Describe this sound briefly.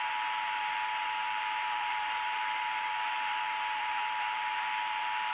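Emergency Alert System SAME header tones.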